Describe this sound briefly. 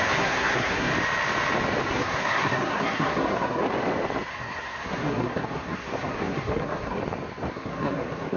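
2003 Freightliner ST120's Detroit Series 60 12.7-litre six-cylinder diesel running as the semi tractor drives.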